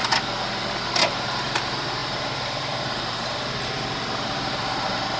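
Metal tongs knocking twice against a stainless steel stockpot as a plastic part is lowered into a dye bath, over a steady low machine hum.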